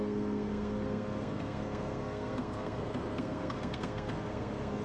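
Ore-processing mill machinery running steadily: electric motors, the conveyor drive and the mill give a loud, even hum. Scattered light clicks and ticks come through in the middle.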